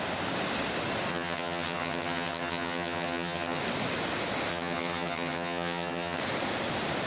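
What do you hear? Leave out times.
River rapids: fast water rushing and churning over rocks, a steady, unbroken rush.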